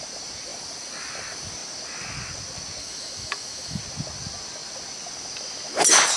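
Golf driver striking a teed ball: one sharp, loud crack about five and a half seconds in. Under it, a steady high drone of insects, and two faint crow caws about one and two seconds in.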